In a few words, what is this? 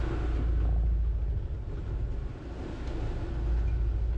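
wind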